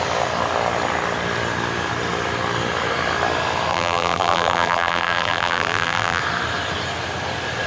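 De Havilland Canada DHC-6-300 Twin Otter's turboprop engines running as it taxis: a steady whine over a rushing propeller noise that swells to its loudest about halfway through, then eases.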